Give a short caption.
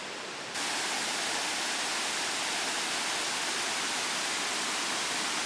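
Waterfall rushing steadily.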